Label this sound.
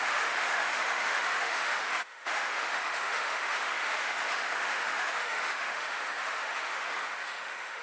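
applause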